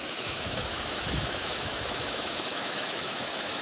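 A shallow, low-running stream flowing over rocks: a steady rush of running water.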